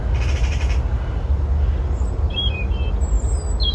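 Birds calling outdoors: a short call about half a second in, then brief high chirps near the end, over a steady low rumble of wind on the microphone.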